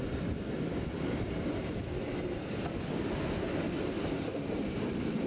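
Passenger train carriages passing close by at speed: a steady loud rumble of steel wheels on the rails.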